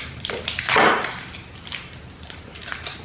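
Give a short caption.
Crinkling and crackling of an individually wrapped Hi-Soft caramel's plastic wrapper being worked open by hand: a string of short, sharp crackles.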